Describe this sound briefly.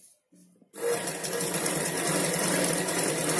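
Domestic sewing machine running steadily while stitching a seam through cotton fabric.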